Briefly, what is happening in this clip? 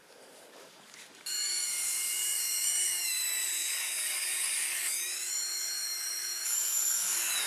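Handheld rotary tool with a small abrasive point running at high speed against cast iron, a high whine that shifts in pitch a few times as it bears on the metal.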